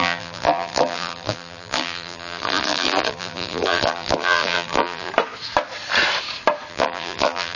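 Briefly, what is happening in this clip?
Bamboo culms being struck with a length of wood and split lengthwise.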